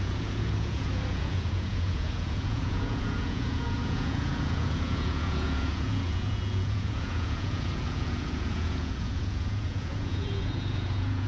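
Street traffic on a wet road: vehicle engines running close by with a steady low drone, over a continuous hiss of tyres on wet pavement.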